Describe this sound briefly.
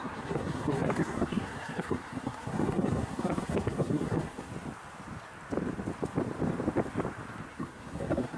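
Wind buffeting the microphone in gusts.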